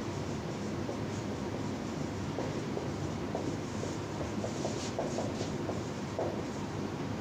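Marker pen writing on a whiteboard: faint, short scratching strokes, most of them in the middle stretch, over a steady room hiss.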